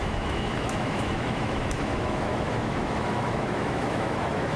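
Wind buffeting an outdoor microphone: a steady, uneven low rumble with a few faint clicks.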